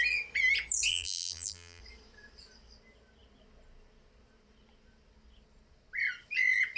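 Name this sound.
blackbird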